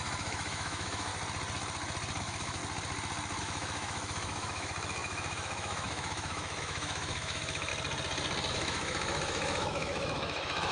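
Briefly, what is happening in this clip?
Power tiller's single-cylinder diesel engine running steadily under load, with a fast, even chugging, as its rotary tiller works dry soil.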